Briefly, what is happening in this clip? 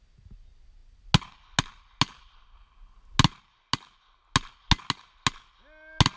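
Handgun shots, revolver fire at steel field targets.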